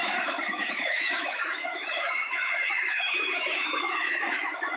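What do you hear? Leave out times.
Steel wheels of intermodal freight cars rolling past on the rails, squealing in several high, wavering tones over the rolling noise of the trucks.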